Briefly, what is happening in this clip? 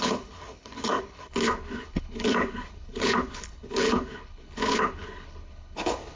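Kitchen knife cutting onions on a thick wooden cutting board.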